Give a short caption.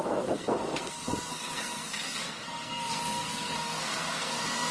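Caterpillar 329E excavator's diesel engine running hard with hydraulic whine while it works a tree shear on a felled tree, with some sharp knocks and cracks.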